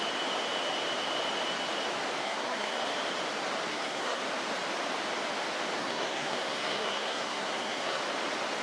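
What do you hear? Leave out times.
River water flowing past, a steady rush with no break. A faint, thin high tone comes and goes a few times over it.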